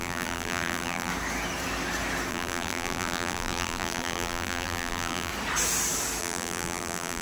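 Car wash tunnel equipment running: rotating foam wrap-around brushes scrubbing a car under a steady wash of spray hiss, with a steady low motor hum. A louder burst of hiss comes about five seconds in.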